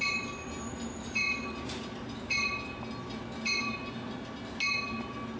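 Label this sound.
crossing bell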